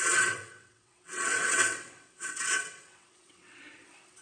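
Bench grinder's new grinding wheel scraping against a wooden stick held to it, in four or five separate strokes of under a second each, one of them faint: the stick catches the wheel where it runs out, showing slight radial run-out.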